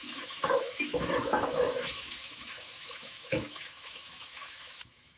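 Cut okra frying in hot oil in an aluminium pot, a steady sizzle with a few scrapes of a wooden spatula stirring it. The sizzle cuts off suddenly about five seconds in.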